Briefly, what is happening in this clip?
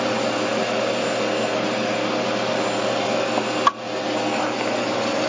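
Band saw running steadily and cutting through a wooden box.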